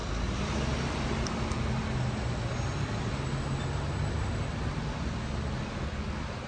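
City street traffic: the steady low hum of a motor vehicle engine running close by, over the general noise of the road.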